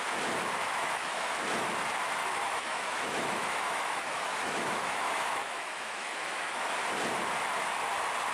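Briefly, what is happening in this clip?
Wrestling match audio.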